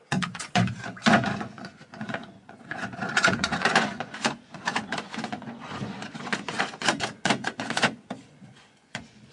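Irregular clattering knocks, clicks and scrapes of a plastic water jerry can being handled and set in place, and its screw cap with the pump hose through it being fitted. The clatter dies down near the end.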